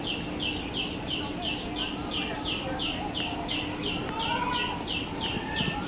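An animal's high chirp repeated evenly, about three times a second, over a faint steady low hum.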